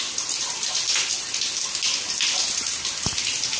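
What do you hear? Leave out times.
Shower running.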